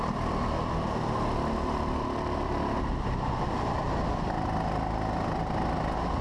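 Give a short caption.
Onboard sound of a 6.5 PS rental go-kart engine running flat out in a race, its pitch rising and falling as the kart brakes and accelerates through the corners.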